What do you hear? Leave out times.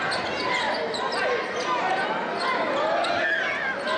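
A basketball being dribbled on a hardwood gym floor during live play, over steady crowd chatter in a large, echoing gym.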